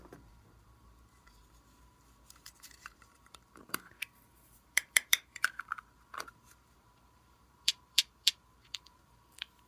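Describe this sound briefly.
Sharp plastic clicks and taps from small cosmetic containers being handled and opened. The clicks come in quick clusters.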